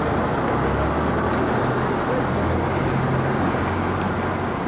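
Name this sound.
traffic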